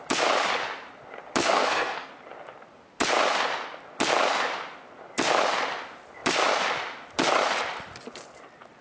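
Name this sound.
rifle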